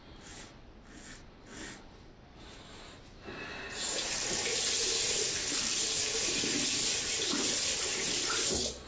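A few faint strokes of a Mühle R41 safety razor across lathered stubble, then a bathroom tap running into the sink for about five seconds as the razor is rinsed, starting about three and a half seconds in and cutting off suddenly.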